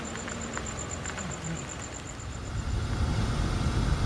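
Crickets chirping in a fast, even high pulse over a faint steady hum for about three seconds, then a cut to low engine and road rumble inside a Ford Transit 250 van as it drives off.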